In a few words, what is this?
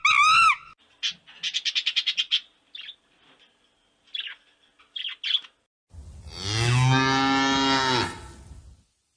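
crow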